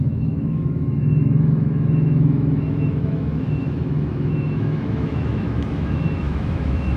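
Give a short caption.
Steady low rumble of a motor vehicle engine running.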